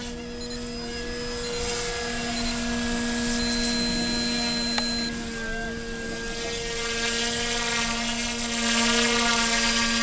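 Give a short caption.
OMP Hobby M1 micro electric RC helicopter in flight: a steady high motor and rotor whine.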